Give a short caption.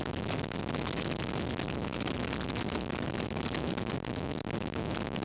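Steady rumble of a motorcycle cruising at highway speed, mixed with wind buffeting the camera microphone.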